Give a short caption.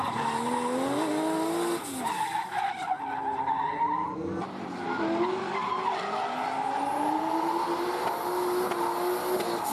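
BMW E36 drift car with a turbocharged Toyota 1JZ straight-six engine, revving up and down again and again while it drifts, its rear tyres squealing and skidding.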